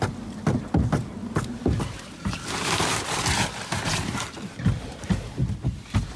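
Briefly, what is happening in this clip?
Scattered light knocks and taps with brief rustling and scraping, heard from inside a parked car as people move in and around it.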